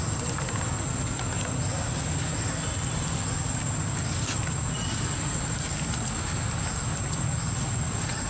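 Outdoor ambience: a steady high-pitched insect drone over a low rumble, with a few faint clicks.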